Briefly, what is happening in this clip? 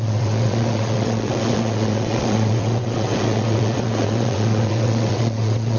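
Cessna 402's twin piston engines and propellers running steadily in flight, a loud, even low drone heard from inside the cabin.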